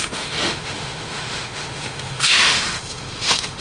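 Potting mix being handled and pressed into a small plastic pot around a rooted cutting: faint soft scuffs and clicks, with one brief louder rustle a little past halfway.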